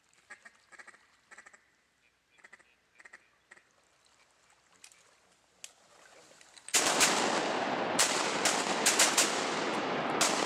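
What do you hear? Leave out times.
Mallard duck calling: a run of about ten quacks fading off.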